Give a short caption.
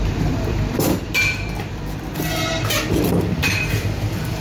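Metal hand tools clinking and knocking against each other and the wooden workbench as they are picked up and put down: about six separate clinks.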